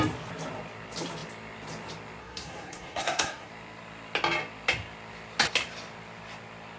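Stainless-steel mixing bowls and a mesh rice strainer clanking against each other and the steel sink as washed rice is drained, about seven sharp metallic knocks. A steady low hum runs underneath.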